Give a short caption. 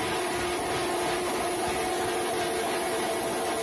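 Loud, steady din of drums beating under a sustained droning tone held at an even pitch.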